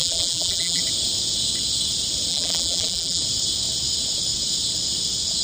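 Steady, high-pitched chorus of insects such as crickets, an unbroken shrill hum.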